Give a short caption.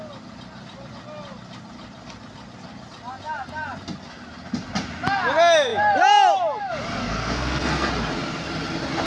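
Heavy diesel truck engines labouring under load as a tanker truck pulls a loaded palm-fruit truck stuck on a muddy slope by tow cable.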